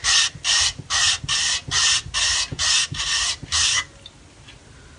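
Cast resin bangle's rough edge rubbed in circles on wet sandpaper, in about nine even strokes roughly two a second, stopping about four seconds in. This is wet sanding to smooth the rough cast edge.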